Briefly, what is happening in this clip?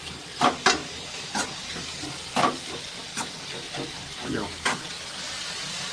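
Pork intestine curry sizzling in a frying pan, stirred with a slotted metal spatula that scrapes and knocks against the pan a handful of times.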